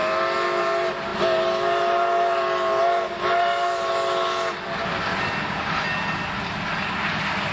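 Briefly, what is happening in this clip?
Shay geared steam locomotive's whistle sounding a chord of several notes in three blasts.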